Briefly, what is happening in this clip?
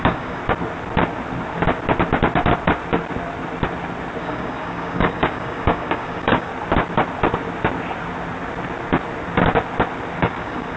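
Irregular sharp clicks and taps against near silence.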